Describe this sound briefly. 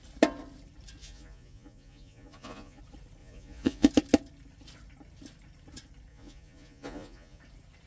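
Drained, soaked rice being tipped from a plastic container into a pot of simmering meat stew, with wet rice dropping in. The container knocks against the pot.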